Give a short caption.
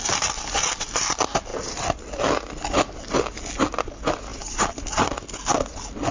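Ice being bitten and chewed close to the microphone.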